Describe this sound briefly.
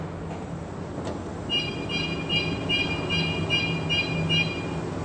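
Sheet-fed offset printing press running with a steady mechanical noise.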